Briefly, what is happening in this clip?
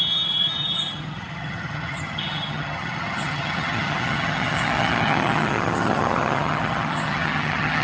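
Road traffic: vehicles passing one after another.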